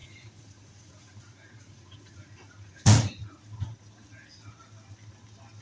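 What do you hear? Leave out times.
Whole dried red chillies frying in hot ghee, a faint sizzle over a low steady hum.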